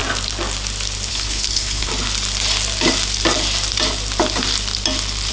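Shallots, whole spices and freshly added grated coconut frying in a non-stick pan, a steady light sizzle, with a wooden spatula scraping and stirring through it every half second or so. The masala is being sautéed until its raw smell goes, ready to be ground to a paste.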